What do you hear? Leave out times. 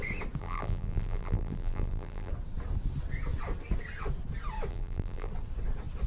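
Writing on a board: a run of scratching strokes with several short squeaks that slide downward in pitch.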